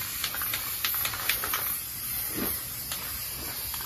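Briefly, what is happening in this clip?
Aerosol spray paint can spraying touch-up paint over rust on snowmobile skis: a steady hiss with a few short breaks between passes.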